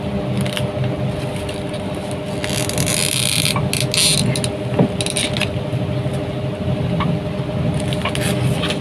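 Light rustling and scraping of jute twine and craft materials being handled on a tabletop, loudest in a few short bursts about two and a half to four seconds in, over a steady faint hum.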